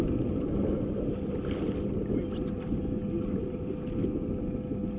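Wind buffeting the microphone on an open boat, over the steady hum of the boat's motor; a second, lower tone joins the hum about a second in.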